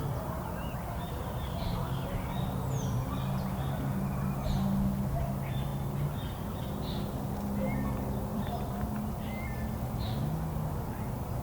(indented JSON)
{
  "title": "Camino de Hueso, Mercedes, Buenos Aires, Argentina - Del Campo a la Ruta 1",
  "date": "2018-06-17 17:20:00",
  "description": "Recorriendo el Camino de Hueso, desde los límites rurales de Mercedes hasta la Ruta Nacional 5",
  "latitude": "-34.71",
  "longitude": "-59.44",
  "altitude": "44",
  "timezone": "America/Argentina/Buenos_Aires"
}